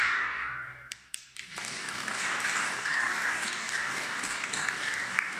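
Group of young children's voices holding a last sung note that fades away within the first second, then applause with many hands clapping from about two seconds in.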